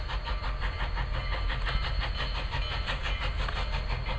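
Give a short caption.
Union Pacific 844, a 4-8-4 steam locomotive, approaching at speed with its train.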